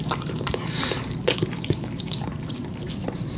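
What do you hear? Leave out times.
A corgi gnawing and chewing on a raw meaty bone: irregular scraping, clicking and crunching of teeth on bone and meat.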